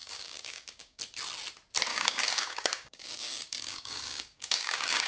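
Thin plastic wrapper being torn and peeled off a plastic mystery capsule ball, crinkling and crackling in about five bursts with short pauses between them.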